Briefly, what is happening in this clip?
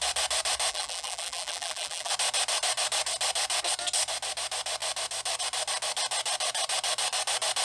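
Spirit-box static from a small handheld speaker: a steady hiss chopped into rapid, even pulses. The uploader hears in it a reply, "It's light".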